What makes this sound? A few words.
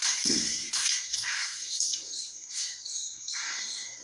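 steel bowl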